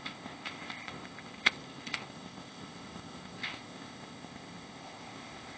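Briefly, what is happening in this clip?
Campfire burning with a low steady hiss and a few sharp crackling pops.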